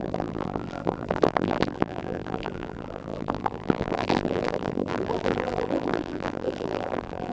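Indistinct chatter of a group of people talking over one another, with scattered sharp clicks and knocks among it.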